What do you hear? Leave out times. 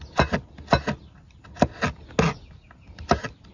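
Large kitchen knife chopping garlic cloves on a wooden cutting board. A few scattered knocks come first.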